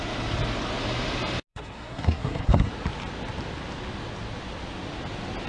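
Volvo B7RLE city bus's diesel engine running steadily as it pulls away on a wet road. It cuts off abruptly about one and a half seconds in, giving way to a few loud thumps and then a steady hiss of wind and distant traffic.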